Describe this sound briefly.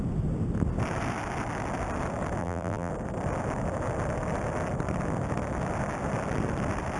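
Wind rushing over the microphone of an action camera on a pole during a tandem paraglider flight.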